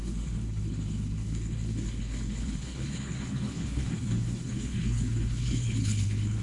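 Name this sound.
mining machinery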